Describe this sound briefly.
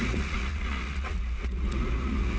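Honda Civic's four-cylinder engine running hard through an autocross course, its pitch repeatedly rising under acceleration and falling off between cones.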